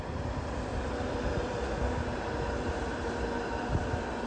Sound effects > Vehicles
tram-apple-3
Recording of a tram (Skoda ForCity Smart Artic X34) near a roundabout in Hervanta, Tampere, Finland. Recorded with an iPhone 14.
outside, tramway, vehicle, tram